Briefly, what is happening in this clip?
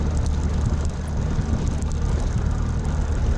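Outboard motor running steadily as a low, even drone, with water rushing in the boat's wake.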